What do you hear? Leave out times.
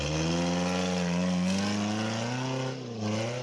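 Off-road vehicle's engine revving hard, its pitch climbing and falling again and again.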